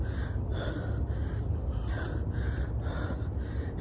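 A runner breathing hard in a steady rhythm while going uphill, over a constant low rumble.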